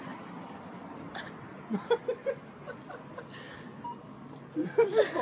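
A man laughing softly in short bursts: a quick run of four laughs about two seconds in, and more laughter near the end.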